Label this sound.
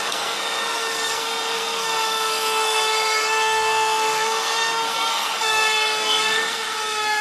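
router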